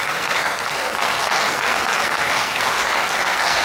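Audience applauding, light and steady.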